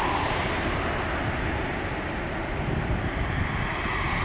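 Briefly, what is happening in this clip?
Emirates Airbus A380's four jet engines, a steady roar that fades as the airliner moves away and lands.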